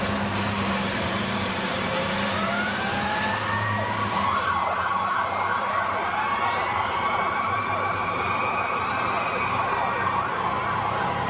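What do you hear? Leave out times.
Several fire engine sirens sounding together and overlapping.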